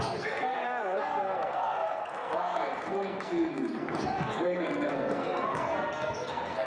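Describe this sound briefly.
A basketball bouncing on a hardwood gym floor during live play, against steady shouting and chatter from players and spectators in a large, echoing hall.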